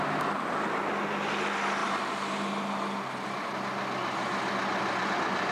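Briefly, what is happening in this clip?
Street traffic with buses and cars running past: a steady mix of engine and road noise.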